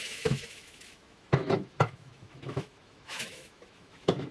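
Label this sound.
pouring seed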